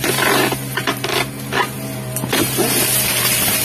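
Several sharp strikes of a dodos, a chisel-bladed palm-harvesting tool, cutting into oil palm fronds and stalks, with rustling between the strikes. A steady low hum runs underneath.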